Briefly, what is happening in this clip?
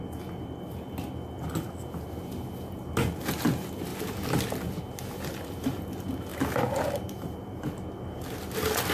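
Scattered light clicks and knocks of plastic parts with short bursts of rustling and scraping, as a wet-and-dry vacuum's corrugated hose and plastic extension tube are handled and fitted together. The motor is not running.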